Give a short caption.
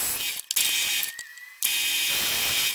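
Metal lathe turning a cast iron workpiece with a carbide tool.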